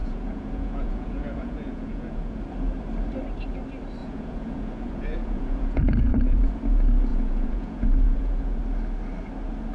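Go-kart engines droning around an indoor track, heard muffled through viewing-gallery glass, with a steady low hum. A sudden loud knock comes a little past five and a half seconds in, followed by two shorter swells of noise.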